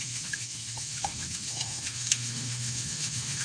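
Wire whisk stirring melted butter and chocolate in a glass bowl: a soft liquid swishing with scattered small clicks of the whisk against the bowl.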